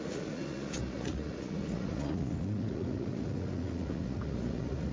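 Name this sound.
car engine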